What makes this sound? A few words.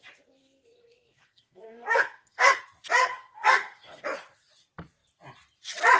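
dog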